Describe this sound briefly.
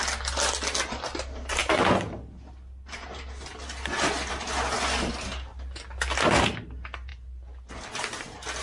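Cardboard boxes and packing material being handled and opened.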